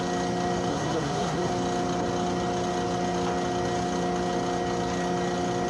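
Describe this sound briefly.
Delta thickness planer running with a steady motor hum.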